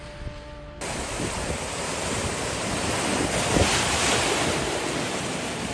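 Sea waves surging and breaking against a shoreline rock, a loud rushing wash of surf. It cuts in suddenly about a second in and swells to its loudest near the middle.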